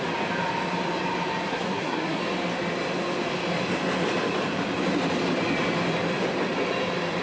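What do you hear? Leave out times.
Freight train of open-top hopper cars rolling past: a steady, loud rumble and rattle of steel wheels on rail.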